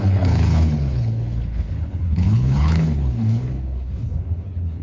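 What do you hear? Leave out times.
Larger-engined off-road car's engine revving hard in repeated surges, its pitch climbing and dropping several times as it is pushed under load.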